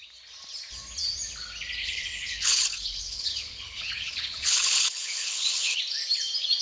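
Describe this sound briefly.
Birds chirping throughout.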